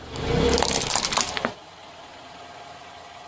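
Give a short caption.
A car tyre crushing small brittle objects on asphalt, heard as three bursts of crackling and crunching.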